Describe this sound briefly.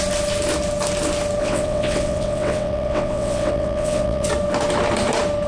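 Foil-lined potato chip packet crinkling and rustling in irregular bursts as hands handle it and pick through the chips.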